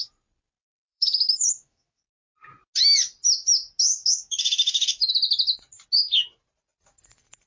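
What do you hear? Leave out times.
Van Hasselt's sunbird (kolibri ninja) singing.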